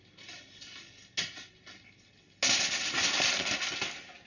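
Aluminium foil crinkling loudly as it is pulled back from a baking dish, in two spells of about a second and a half and a second. Before that come a few faint rustles and one sharp click.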